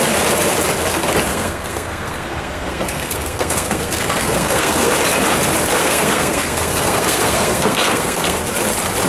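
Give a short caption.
Plastic bottles and packaging pouring out of the opened bottom of a bell-type recycling bin and clattering onto a heap of plastic in a steel skip.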